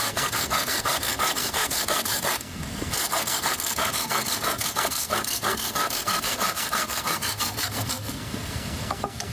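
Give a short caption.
Hand saw cutting through a green bamboo stalk resting on a wooden board: rapid back-and-forth strokes with the teeth rasping through the bamboo, pausing briefly a few times.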